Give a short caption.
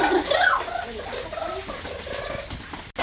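People talking, with a little kitchen clatter.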